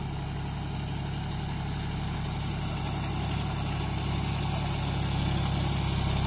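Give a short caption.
John Deere 5104 tractor's three-cylinder diesel engine running steadily as it drags its cage wheels through a flooded paddy field, puddling the mud.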